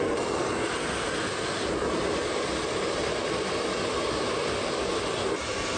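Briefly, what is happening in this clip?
Handheld hair dryer blowing steadily as hair is blow-dried.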